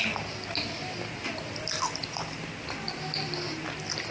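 Close-miked mouth sounds of chewing soft dahi bhalla, lentil dumplings in yogurt: faint wet smacks and scattered small clicks. A faint steady low hum lies underneath.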